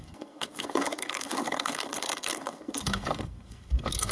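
Small hardware and tools being handled up close: a quick run of light clicks and rattles over rustling and scraping.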